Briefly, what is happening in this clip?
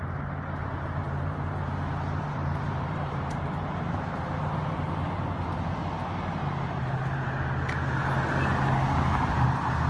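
Road traffic on a multi-lane street: a steady low engine drone throughout.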